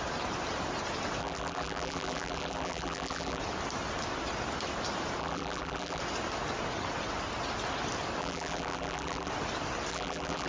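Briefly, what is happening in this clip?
Steady rain falling, an even hiss with individual raindrops ticking throughout.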